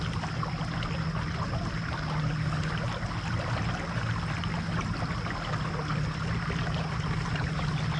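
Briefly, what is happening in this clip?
Boat motor running steadily as the boat moves along, with water washing against the hull.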